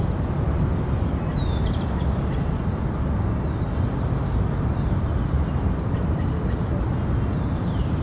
Fontibón, Bogotá, Colombia - BIrds early morning